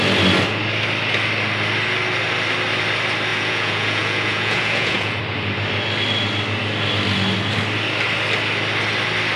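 Electromatic Mk II track tamper's engine running steadily, a constant low hum with a busy mechanical clatter over it, as the machine works along the track.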